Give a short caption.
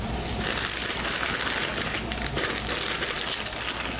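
Garlic sizzling in olive oil in a frying pan on a portable gas stove, a steady hiss, with scattered snaps and knocks as celery stalks are broken and handled.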